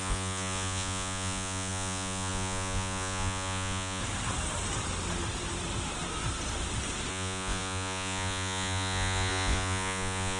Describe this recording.
short walk with ambeo headset on Dzintars Concert Hall street